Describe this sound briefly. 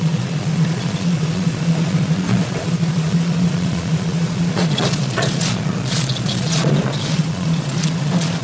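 Restaurant kitchen noise: a steady low hum with scattered clinks and knocks of cookware.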